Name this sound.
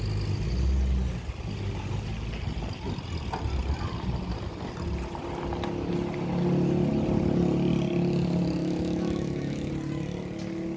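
truck engine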